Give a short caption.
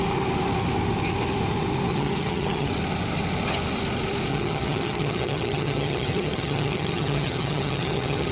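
Heavy truck's diesel engine idling steadily, with a few small clicks over it.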